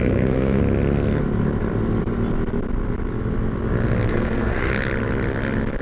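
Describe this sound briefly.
Yamaha NMAX scooter's single-cylinder engine running under way, its pitch rising and falling several times as the rider speeds up and eases off, over steady road and wind noise. A few short knocks are heard along the way.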